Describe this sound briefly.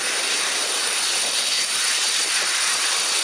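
Jet engines of a KLM Boeing 777-300ER running as the airliner rolls along the runway: a steady, broad roar.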